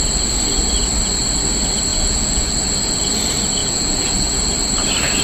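Crickets trilling steadily at a high pitch, with a few faint soft knocks in between.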